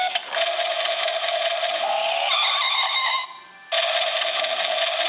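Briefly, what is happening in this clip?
Remote-control toy car transporter truck giving off a loud, steady buzzing whine at one fixed pitch, with a faint repeating warble beneath it; the whine breaks off briefly a few times and starts again.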